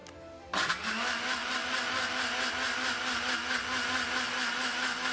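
Electric mixer grinder (mixie) switched on a little over half a second in and running steadily at full speed, whipping egg, oils and water into a foamy, creamy emulsion.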